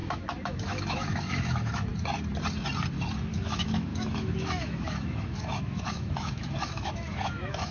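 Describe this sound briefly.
A metal spoon stirring and clinking in a small steel pot.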